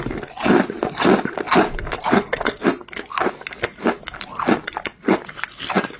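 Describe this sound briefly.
Crisp ridged potato chips being bitten and chewed close to the microphone: rapid, sharp crunching, broken by a few brief pauses.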